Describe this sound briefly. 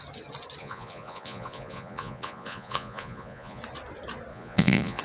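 Metal clanks and light clicking of a threaded-rod wheel bearing installer being backed off and taken apart on a motorcycle wheel hub, after pressing in a new bearing.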